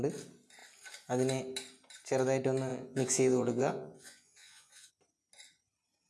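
A man's voice in pitched stretches without clear words, mixed with light clinks of a metal spoon against a glass plate; the clinks alone go on briefly after the voice stops, about four seconds in.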